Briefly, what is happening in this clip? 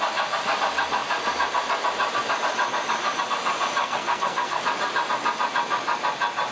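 Märklin H0 model trains running on the layout's metal track.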